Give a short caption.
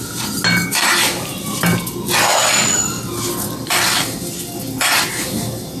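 A wooden spatula scraping and knocking against a nonstick frying pan as roasted semolina is emptied out into a glass bowl, with several sharp knocks between longer scrapes.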